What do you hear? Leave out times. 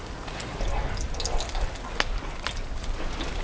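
Wood campfire crackling.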